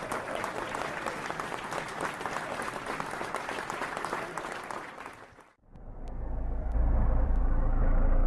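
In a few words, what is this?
drone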